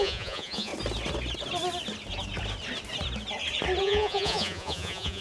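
A brood of day-old Dominant CZ pullet chicks peeping continuously, a dense stream of quick high chirps. A few lower, longer calls break in near the start, about one and a half seconds in, and around three and a half seconds in.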